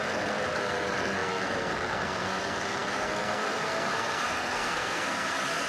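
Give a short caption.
Motorcycle engine at track speed.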